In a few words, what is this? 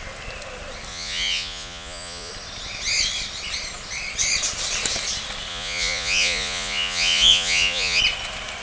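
bird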